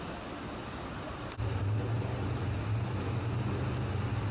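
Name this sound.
vehicle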